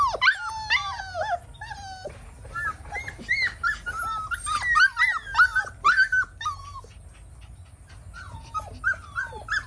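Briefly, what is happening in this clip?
Husky puppies whining and crying: a rapid string of short, high, downward-falling cries, often overlapping.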